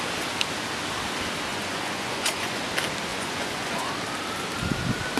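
Hurricane-force wind and rain: a steady rushing hiss with scattered sharp ticks of drops. From about four seconds in, a distant siren rises in pitch, and near the end wind gusts buffet the microphone.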